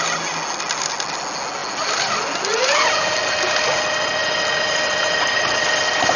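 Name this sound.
boat motor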